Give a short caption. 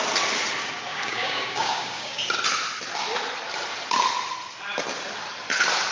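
Pickleball rally: irregular sharp pops of paddles striking the hollow plastic ball, with ball bounces on the court, over background chatter.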